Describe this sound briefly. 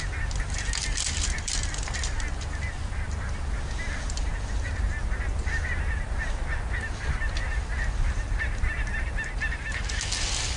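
Steady low outdoor rumble, typical of wind on the microphone.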